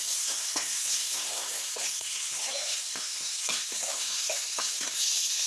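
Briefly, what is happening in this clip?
Shallots, tomatoes, curry leaves and ginger-garlic paste sizzling in sesame oil in a metal pan, with a spatula stirring and scraping against the pan in irregular strokes.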